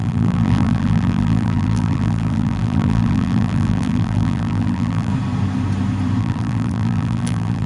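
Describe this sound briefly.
Steady low machine hum, like a motor running without pause, with a few brief rustles and knocks from upholstery fabric being pulled and handled.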